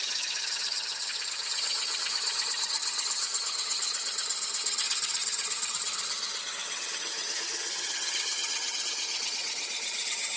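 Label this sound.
wood lathe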